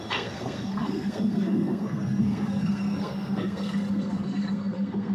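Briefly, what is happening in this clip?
Passenger express coaches rolling slowly past on the rails as the train pulls out.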